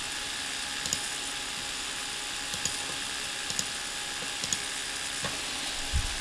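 A few faint computer mouse clicks over a steady low hiss, with a louder low thump about five and a half seconds in.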